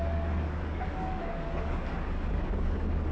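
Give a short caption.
Steady low hum of an Osaka Monorail train standing at a platform, heard from inside its cab.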